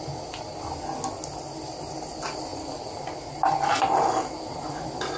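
A spoon knocks sharply against a frying pan about three and a half seconds in and stirs briefly through foaming hot ghee with a short scraping clatter, with a few lighter taps after. A faint sizzle of the hot ghee runs underneath.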